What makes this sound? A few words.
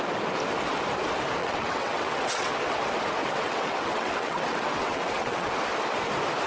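stream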